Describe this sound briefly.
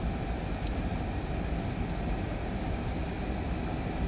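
Steady rumble of a Boeing 757-200 rolling out on the runway after landing, heard inside the cabin: its Rolls-Royce RB211 engines and the wheels on the runway blend into one even noise, with a few faint clicks.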